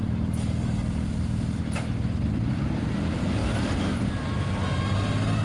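Vehicle engines rumbling steadily under load as an SUV tows a school bus stuck in packed snow on a strap, swelling somewhat louder in the second half.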